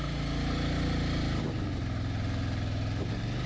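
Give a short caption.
Motorcycle engine running under load on a rough gravel road.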